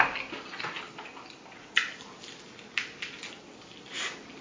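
A metal fork clinking against a plate, a few sharp clinks about a second apart, the last one a little drawn out.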